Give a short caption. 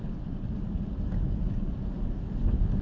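Wind rushing over the microphone of a moving bicycle, a steady low rumble mixed with road noise.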